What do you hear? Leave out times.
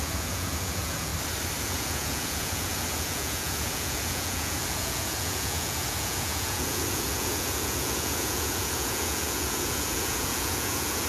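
Artificial rock waterfall pouring into a pond.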